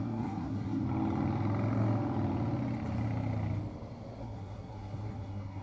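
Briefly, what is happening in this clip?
A motor vehicle engine running at a steady pitch.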